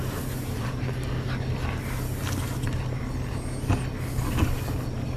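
American Bulldog puppies scuffling and padding on bare dirt as they play, small scattered scrapes and clicks over a steady low hum.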